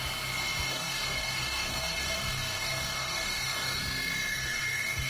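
Spindle of a ProtoTRAK DPM3 CNC bed mill running steadily while its engraving cutter works a metal bar, giving a steady high whine over a low pulsing about twice a second.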